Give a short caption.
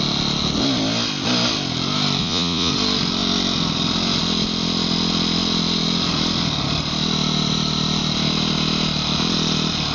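Onboard sound of a Honda CRF250X enduro motorcycle's single-cylinder four-stroke engine running on a grass trail.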